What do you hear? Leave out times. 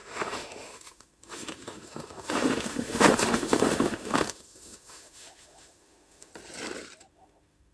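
Rustling and crinkling handling noise in several bursts.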